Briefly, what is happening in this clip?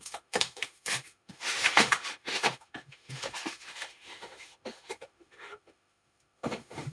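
Foil wrappers of trading-card packs crinkling and tearing as the packs are handled and ripped open by hand, in irregular rustling bursts with short pauses between.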